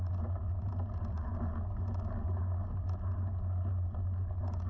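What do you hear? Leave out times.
A small motor running steadily with an even low drone, with a light crackle of tyres rolling over gravel on top.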